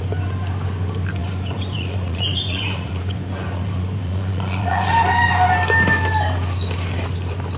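A rooster crowing once, a long call about halfway through, over a steady low hum. Soft clicks of eating by hand from a leaf wrapping.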